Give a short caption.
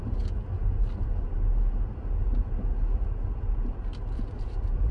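Car driving along a road: a steady low rumble of engine and road noise, with a few faint ticks.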